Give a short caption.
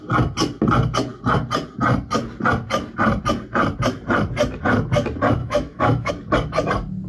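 Scattered scraping and rubbing as tailor's chalk is drawn along a ruler over fabric and the ruler is handled.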